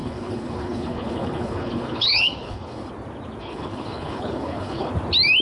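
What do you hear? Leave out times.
Small songbirds calling.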